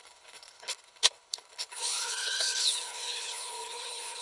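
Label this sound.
rotary tool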